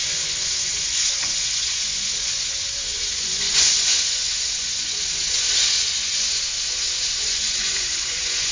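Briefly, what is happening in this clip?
Floured strips of liver sizzling steadily in hot butter and olive oil in a frying pan.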